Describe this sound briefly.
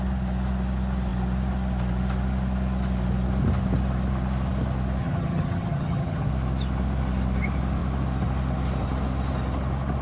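Diesel engine of a Shantui crawler bulldozer running steadily as it pushes a load of wet soil.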